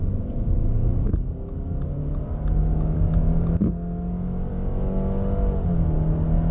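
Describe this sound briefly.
Subaru XV 2.0i's two-litre four-cylinder boxer engine at full-throttle acceleration, heard from inside the cabin.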